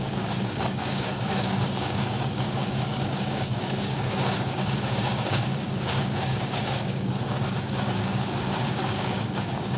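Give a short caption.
Clear plastic food-prep gloves crinkling and soft patting as sushi rice is pressed and spread over a nori sheet on a bamboo rolling mat. Irregular small rustles over a steady low hum.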